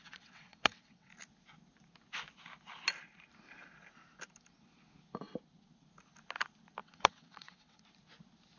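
A fixed-blade knife drawn out of a stitched leather sheath and set down on a wooden cutting board: rubbing and rustling of leather and hands, with a few sharp clicks and knocks, the loudest about half a second in and again near the end.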